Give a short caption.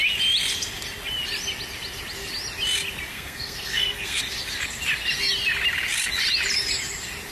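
A chorus of birds chirping and calling over one another, with a few sharp, loud calls standing out now and then.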